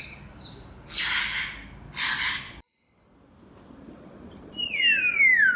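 Parrots calling: two loud, harsh squawks about a second apart, which fit the green-winged macaw, then after a short break a long whistle falling in pitch, which fits an African grey parrot.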